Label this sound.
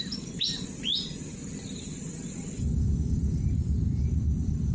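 bird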